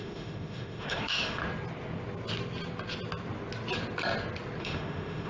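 Small metal tin of oil paint being handled: a few sharp metallic clicks and taps, the loudest about a second in and another about four seconds in.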